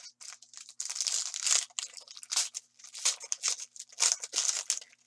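Foil wrapper of a trading-card pack being torn open and crinkled by hand, in a run of irregular crackling rustles, over a faint steady electrical hum.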